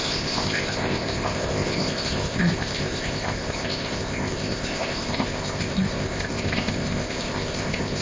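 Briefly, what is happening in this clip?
Vintage Candy 133 front-loading washing machine during a rinse: faint, steady trickling and sloshing of rinse water in the turning drum.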